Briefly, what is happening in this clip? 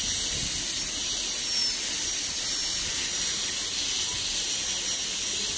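High-speed air-turbine dental handpiece running steadily, a loud high hiss with a thin whine, as its bur cuts a model incisor.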